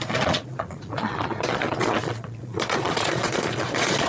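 Small items and packaging being handled on a tabletop: a scatter of light clicks, taps and crinkles at irregular intervals.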